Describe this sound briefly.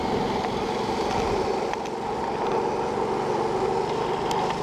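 Road bicycle rolling fast over rough asphalt: steady tyre and road noise carried up through the handlebar-mounted camera, with frequent small knocks and rattles from bumps in the surface.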